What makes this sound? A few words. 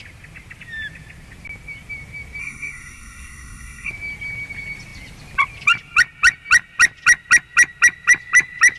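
eagle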